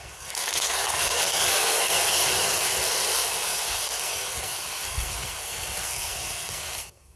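Beer poured into a hot pan, hissing and sizzling steadily; it starts suddenly about half a second in and cuts off suddenly near the end.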